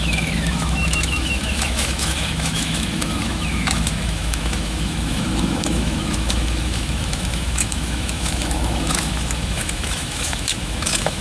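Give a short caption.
Metal tongs clicking sharply against charcoal embers and stones a couple of times, with faint scattered clicks, over a steady low rumble.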